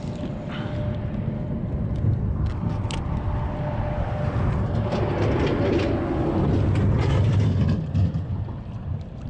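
Wind rumbling on the microphone and water moving around a kayak, with scattered light ticks and clicks. It swells to its loudest about five and a half to seven and a half seconds in, and a faint steady hum fades out around the same point.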